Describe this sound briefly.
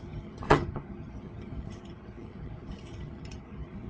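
Handling noise from vaping gear while its coil resistance is checked.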